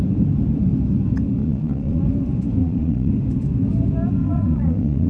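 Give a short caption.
Steady low rumble of a moving sleeper train's carriage, heard from inside the coach.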